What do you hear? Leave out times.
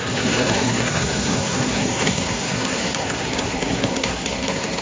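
Märklin HO model train rolling past: the wheels of a long string of side-dump wagons make a steady clatter on the track.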